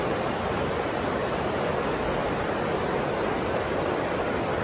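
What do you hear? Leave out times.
Steady rain on the plastic cover of a hoop house, an even rushing hiss.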